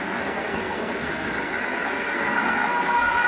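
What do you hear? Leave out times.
Loaded grain hopper cars of a freight train rolling past close by, a steady loud rumble and clatter of steel wheels on rail.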